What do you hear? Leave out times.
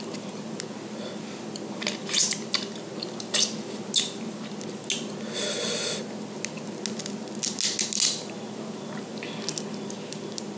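Close-up eating of small blue crabs: shell snapping and crackling as pieces are pulled apart, with chewing, lip smacks and wet sucking at the meat.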